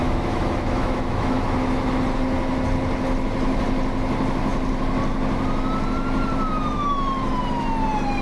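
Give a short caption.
Diesel engine of a Karosa ŠM 11 city bus running as the bus drives, heard from inside the cabin.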